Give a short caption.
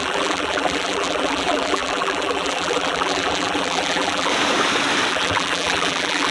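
Clear mountain stream rushing steadily over rocks and spilling down a small cascade between boulders.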